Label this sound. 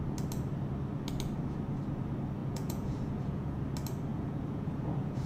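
computer mouse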